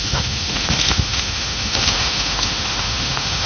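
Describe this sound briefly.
Shredded bottle gourd dropping by hand into a hot steel wok over a wood fire, sizzling steadily with scattered sharp crackles and pattering.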